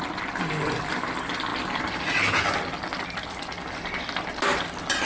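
Small-fish curry simmering in a steel kadai, a steady sizzle, while a spoon stirs it. About four and a half seconds in, the spoon clanks once sharply against the pan.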